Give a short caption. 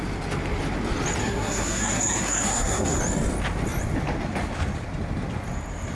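RC 4x4 truck driving over a gravel dirt track, heard close up from on board: a steady rough rumble of tyres and chassis on the gravel.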